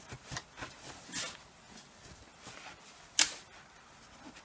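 A plastic-bladed snow shovel digging into deep snow: a few short crunching scrapes as the blade cuts in and lifts, the sharpest about three and a half seconds in.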